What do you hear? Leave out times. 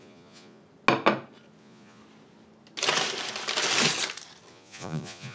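Whole garlic bulbs being broken apart into cloves by hand.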